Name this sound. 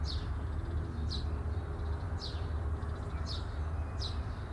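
bird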